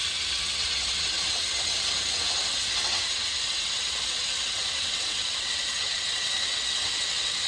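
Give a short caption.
Power drill spinning a dry diamond core bit as it cuts dry through a concrete block: a steady high-pitched whine over a grinding hiss.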